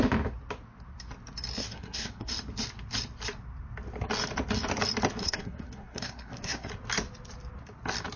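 Hand ratchet clicking in quick runs as the mounting nuts of worn swivel casters on a plastic cart are loosened, with a sharp knock right at the start.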